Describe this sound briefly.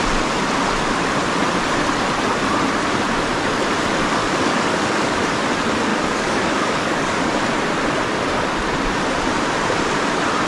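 Small mountain creek running over shallow, rocky riffles: a steady rushing hiss.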